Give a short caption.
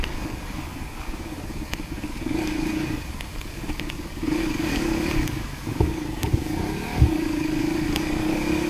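Honda CRF 450R's single-cylinder four-stroke engine, picked up by a camera mounted on the bike, rising and falling in pitch as the throttle opens and closes on the trail. Occasional clatter from the bike over bumps.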